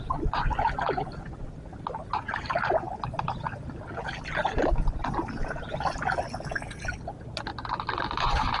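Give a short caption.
A buzzbait topwater lure being retrieved across calm water: irregular gurgling and splashing in patches, with scattered sharp clicks throughout.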